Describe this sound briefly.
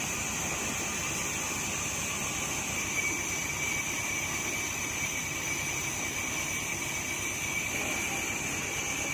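Band sawmill machinery running.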